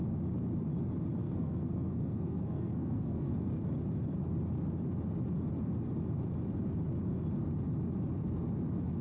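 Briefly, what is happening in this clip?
Steady low roar inside the cabin of a Boeing 737-800 climbing after take-off: the CFM56-7B engines at climb power and the rush of air past the fuselage.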